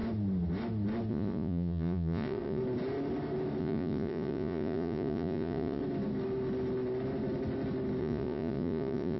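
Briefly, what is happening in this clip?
Straight-piped Toyota K-series four-cylinder petrol engine revved by hand in quick repeated blips, with crackling pops from the open pipes as the revs drop.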